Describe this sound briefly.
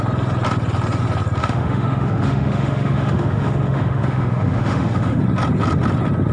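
Small motorcycle engine running steadily while riding along, with occasional knocks and rattles.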